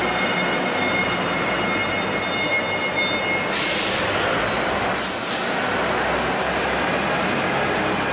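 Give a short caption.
Melamine short-cycle press line running: a steady, loud mechanical rumble and clatter from the machinery, broken by several short hisses.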